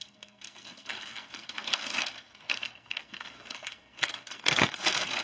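Plastic snack bags crinkling and rustling as they are handled, with irregular light clicks and knocks.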